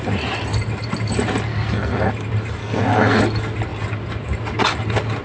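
Two kittens play-fighting: faint scuffling and small clicks, with a soft breathy kitten sound about three seconds in, over a low steady hum.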